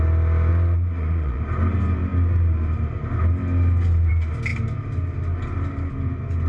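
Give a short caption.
Racing car's engine heard from inside the cockpit at full race pace, its pitch repeatedly climbing and dropping back through gear changes and braking, over a loud steady low drone of road and cabin noise.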